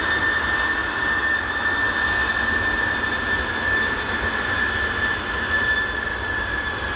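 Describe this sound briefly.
Boeing 737-800 BBJ2's CFM56-7B turbofan engines running on the ground during an engine test run: a steady jet roar with a high whine that slowly falls in pitch.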